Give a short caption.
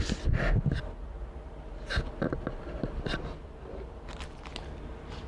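Irregular soft knocks and clicks in two clusters.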